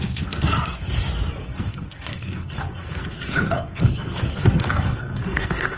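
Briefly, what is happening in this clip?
Newborn Maltese puppies squeaking and whimpering faintly as they crawl over each other, with soft rustling of the fabric bed beneath them.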